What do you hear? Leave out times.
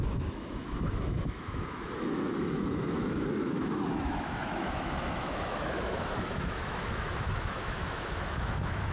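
A waterfall rushes steadily into a pool, with wind buffeting the microphone in irregular low gusts.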